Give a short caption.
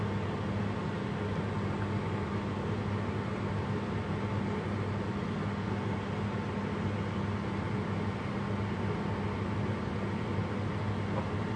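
Steady hum and whir of a kitchen fan.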